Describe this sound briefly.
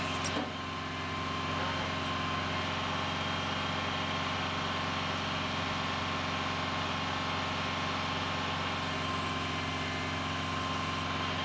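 Oshkosh M977 HEMTT's Detroit Diesel engine running steadily while the truck's hydraulic crane boom is raised, with a steady high whine over the engine.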